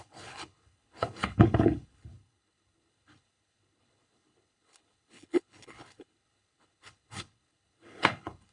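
A kitchen knife scraping and cutting at a peeled raw papaya, in short separate strokes. The loudest scrape comes about a second in, and another comes near the end.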